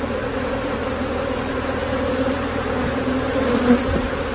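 Honey bees buzzing around an opened hive: a steady, even hum.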